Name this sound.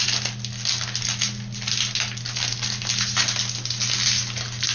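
card pack wrapper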